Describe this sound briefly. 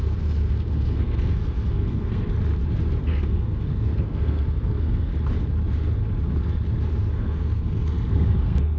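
Steady low rumble of wind buffeting and road noise on a road bike's GoPro Hero 9 microphone during a slow climb.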